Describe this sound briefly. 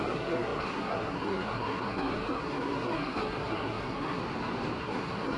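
Former JR East 205-series electric commuter train running into the platform and slowing, with wheels clacking and squealing on the rails.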